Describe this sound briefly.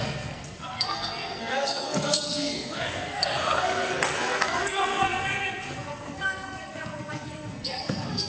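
Players shouting and calling out during a game in a large gymnasium hall, with repeated knocks of a big ball being batted by hand and bouncing on the wooden floor.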